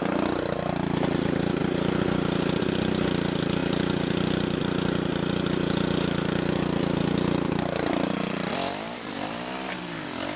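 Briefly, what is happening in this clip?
A small engine runs at a steady speed.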